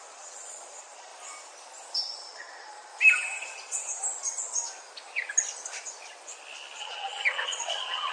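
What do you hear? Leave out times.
Songbirds singing and chirping, with short calls and fast repeated trills.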